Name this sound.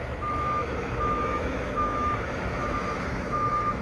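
backup alarm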